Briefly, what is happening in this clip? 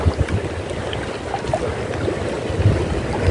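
Wind buffeting the microphone over the wash of sea water, a steady noise with irregular low gusts.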